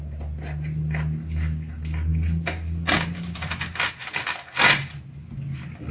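A low steady hum with scattered light clicks and taps, the sharpest about five seconds in.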